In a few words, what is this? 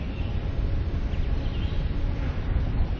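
duckling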